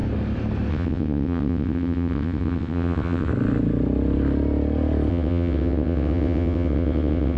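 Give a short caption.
Yamaha Grizzly 400 ATV engine running under way, its revs rising and falling again and again as the throttle is worked along a dirt trail.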